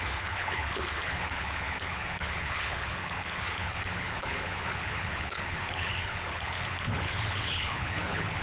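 Scattered clicks and light snaps of plastic parts on a Transformers Bonecrusher action figure as it is twisted and folded by hand, the sharpest about five seconds in, over a steady low hum.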